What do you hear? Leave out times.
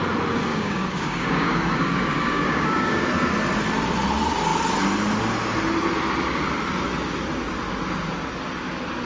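German fire-engine two-tone sirens (Martinshorn), several horns at different pitches sounding over the heavy rumble of the trucks' diesel engines as the vehicles pull away.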